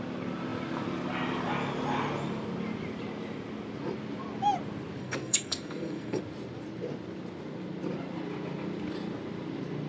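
A short high squeak from a baby macaque about four and a half seconds in, followed by a quick cluster of sharp clicks, over a steady low background hum.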